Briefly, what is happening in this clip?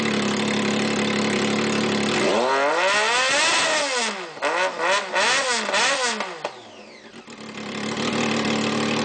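Triumph Daytona 675's inline three-cylinder engine running with the muffler removed: idling.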